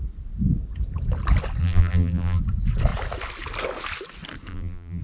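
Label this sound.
fish splash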